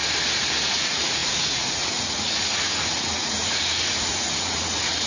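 Garden hose spraying a jet of water up into the air from its open end: a steady hiss of spray.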